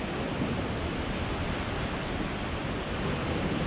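Steady wash of small lake waves breaking on a pebble beach.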